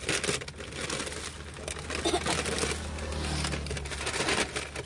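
Plastic snack packets and their carry bag crinkling and crackling as they are rummaged through and handled, over a steady low hum.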